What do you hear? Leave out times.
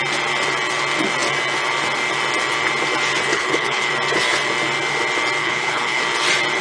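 KitchenAid tilt-head stand mixer running, its paddle beating thick cookie dough as flour goes in: a steady motor whine and hum, with a few faint taps.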